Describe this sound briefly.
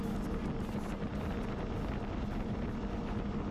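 CFMoto CForce 625 ATV's single-cylinder engine running at road speed, with wind rushing over the microphone.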